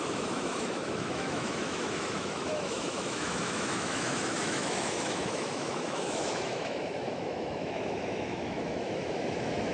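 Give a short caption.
Shallow surf washing in and foaming over sand.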